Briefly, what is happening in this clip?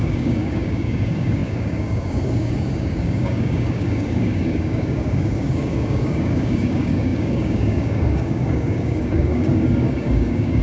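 Intercity passenger coaches rolling past along the platform: a steady low rumble of wheels on rails.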